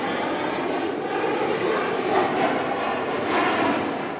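HAL Tejas fighter's jet engine, a steady loud rush with a couple of brief louder swells.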